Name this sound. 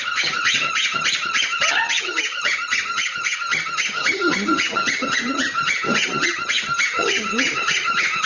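squeak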